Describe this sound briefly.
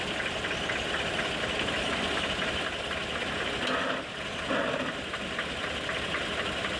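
Small narrow-gauge diesel locomotive engine running steadily at low revs.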